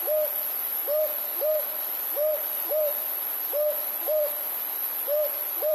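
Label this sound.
owl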